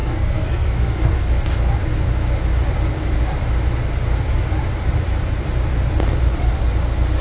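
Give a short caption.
Steady low rumble of an Amtrak Northeast Regional passenger train running at speed, heard from inside the coach, with one faint click late on.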